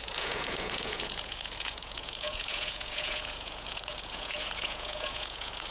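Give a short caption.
Bacon-wrapped sausages sizzling and spitting in a cast iron skillet on campfire embers, with the fire crackling.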